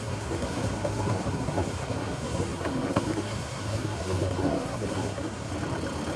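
Deutz OMZ 117 narrow-gauge diesel locomotive running steadily as it hauls skip wagons, with the wagons rolling and rattling along the track.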